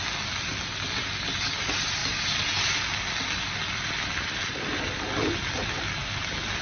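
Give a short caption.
Cassava shoots sizzling as they are stir-fried in a wok, with a spatula scraping and tapping against the pan.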